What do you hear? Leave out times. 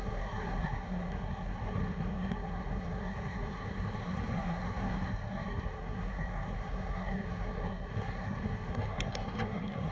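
Steady wind rushing over the camera's microphone at racing speed, with road bike tyres rolling on asphalt.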